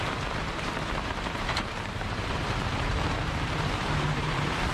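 Steady rain mixed with motorbike traffic on a wet road, with a low engine hum running underneath.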